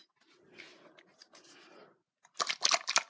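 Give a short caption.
Metal clicking and rattling from a glow plug cross wrench being handled: two sharp clicks.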